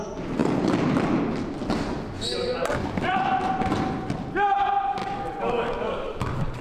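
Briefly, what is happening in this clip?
Basketball game sound in a gymnasium: a ball bouncing on the court with repeated thuds, and players' voices calling out over the play.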